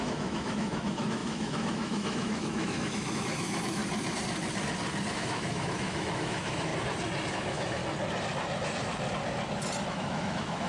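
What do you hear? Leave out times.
Steam-hauled passenger train of BR coaches passing close by.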